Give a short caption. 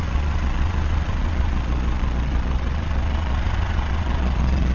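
Tractor diesel engine running steadily close by.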